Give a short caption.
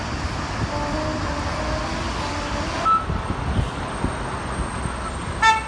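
City street traffic: cars passing with a steady road noise and a few short car horn toots, heard in several separate takes.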